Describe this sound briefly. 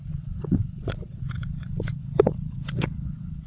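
Macaque biting and chewing ripe papaya close up.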